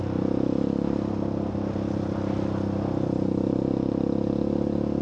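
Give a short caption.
Dirt bike engine running under way on a dirt trail, its pitch rising and easing with the throttle.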